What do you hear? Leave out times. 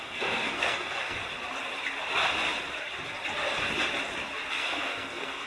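Steady rush of a cave stream.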